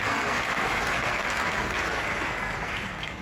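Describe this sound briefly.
Audience applauding in a large hall.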